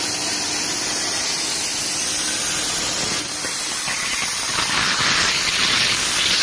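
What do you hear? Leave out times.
CNC plasma cutter's torch cutting steel plate: a loud, steady hiss of the plasma arc and its air jet.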